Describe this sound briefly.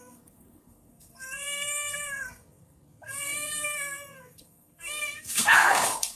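A domestic cat meowing over and over.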